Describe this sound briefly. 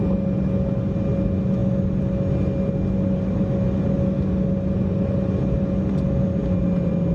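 Cabin noise of an Embraer ERJ-195 taxiing on its idling GE CF34-10E turbofan engines: a steady drone with a low hum and a higher whine.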